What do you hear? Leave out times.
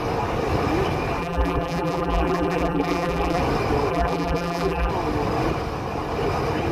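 A moving truck's engine and road noise: a loud, steady drone with a steady hum running through it.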